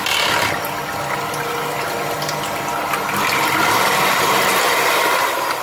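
Electric hand mixer running, its beaters whisking eggs and mayonnaise in a plastic bowl with a steady wet whirr. A sharp knock comes shortly after the start, and the sound fades and stops near the end.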